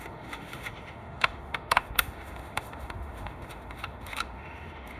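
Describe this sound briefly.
Screwdriver undoing the T15 Torx screws in a Dyson V8's plastic cyclone housing: scattered small clicks and ticks of the bit and screws against the plastic.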